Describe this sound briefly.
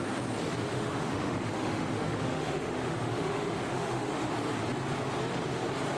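A pack of IMCA Modified dirt-track race cars racing around the oval, the V8 engines of several cars running together in one loud, steady mix of engine noise.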